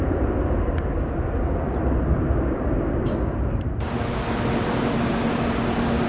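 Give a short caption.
Jet airliner engines rumbling, low and steady.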